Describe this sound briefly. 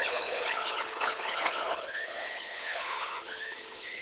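Metalworking noise: steel pressed against a large abrasive grinding wheel, a continuous harsh rasp.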